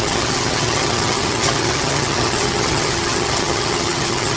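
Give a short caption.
Steady machinery hum with a constant tone.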